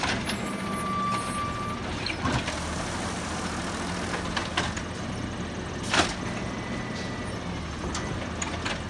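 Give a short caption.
Peterbilt 320 automated side-loader garbage truck running steadily while its hydraulic arm lifts a trash cart, empties it into the hopper and sets it back down. Several sharp bangs of the cart and arm are heard along the way.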